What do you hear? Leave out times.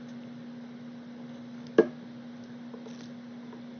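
Sticky clear-glue slime being squished and kneaded by hand in a glass container, with three sharp knocks spread through, over a steady low hum.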